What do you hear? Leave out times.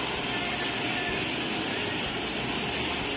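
Steady drone of commercial kitchen machinery.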